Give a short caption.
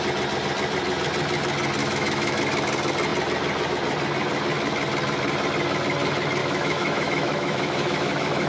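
A motor running steadily, a continuous mechanical drone with a fine knocking texture that holds an even pitch and level throughout.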